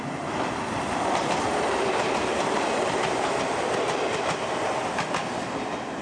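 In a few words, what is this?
electric train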